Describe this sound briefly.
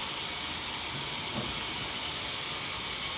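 Faucet water running steadily into a sink full of soap suds as soaked sponges are squeezed and rinsed under it by hand, with a few faint soft squishes over the hiss of the water.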